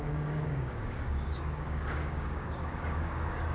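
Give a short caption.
Low rumble of a motor vehicle's engine.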